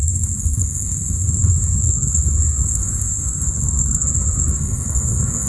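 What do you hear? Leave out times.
Steady high-pitched insect chorus over a continuous low rumble.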